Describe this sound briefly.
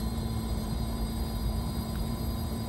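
2022 Fujitsu Halcyon ductless mini-split heat pump outdoor unit running through its defrost cycle: a steady hum with one clear low tone over a low rumble.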